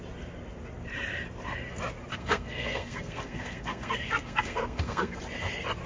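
A puppy panting in quick, even breaths, about two a second, starting about a second in, with scattered light clicks.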